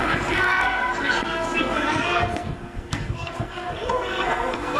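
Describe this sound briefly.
Open-air shouting from football players and spectators: short, loud calls that rise and fall in pitch, over a steady murmur.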